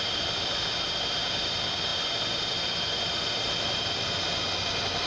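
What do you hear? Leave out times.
Milltronics Partner CNC knee mill running, a steady high whine made of several held tones over a machine hiss.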